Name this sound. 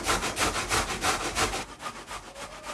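grater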